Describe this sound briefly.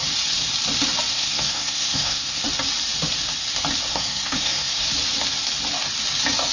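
Sliced cucumber and green onion sizzling in oil in a nonstick frying pan on lowered heat, stirred and tossed with two wooden spatulas that scrape and tap against the pan many times.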